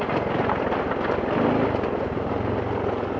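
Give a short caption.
KTM enduro motorcycle engine running at low revs on a steep rocky descent, the pitch rising and falling with throttle changes.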